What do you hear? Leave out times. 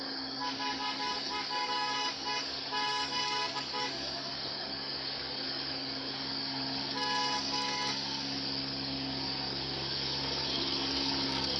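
Engine of an open jeep-type vehicle running along a rough road, its pitch rising and falling.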